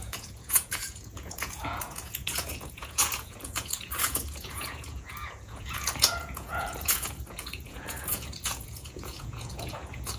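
A person chewing and eating food, faint, with short irregular clicks of mouth and food sounds scattered throughout.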